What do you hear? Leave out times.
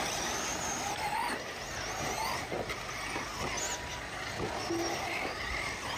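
Nitro-powered 1/8-scale RC truggy engines racing, their high-pitched whine rising and falling as the cars rev through the track, with a few sharp clicks and several short low beeps over it.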